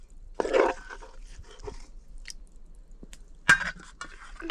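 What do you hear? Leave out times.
Metal dishes and utensils clinking, knocking and scraping in a series of short, irregular bursts.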